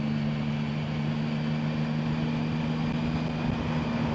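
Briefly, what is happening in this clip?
2008 Triumph Speed Triple's three-cylinder engine running under way, over road noise.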